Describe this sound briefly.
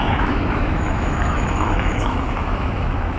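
City street traffic noise: a steady hum of cars on the road.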